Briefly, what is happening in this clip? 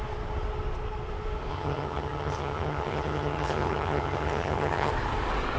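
Wind rushing over the microphone and tyres rolling as an electric bike rides along, with a steady whine from its rear hub motor.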